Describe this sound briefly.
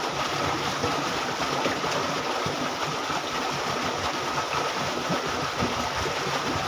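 Water rushing steadily through a narrow concrete irrigation canal.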